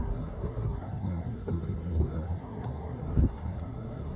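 Wind noise on the microphone: a steady low rush with several stronger gusts buffeting it.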